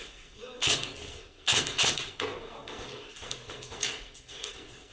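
Airsoft electric gun (Ares Amoeba 009 DMR) firing three single shots: one about a second in, then two quick ones close together a second later.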